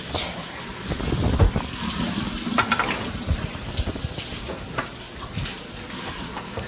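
Kitchen handling sounds: scattered knocks and clatter of utensils or dishes over a steady hiss that comes on suddenly.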